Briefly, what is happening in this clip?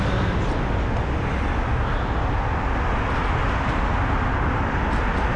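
Wind rushing and buffeting over the microphone with tyre noise from an electric bicycle riding along a bike path, steady throughout.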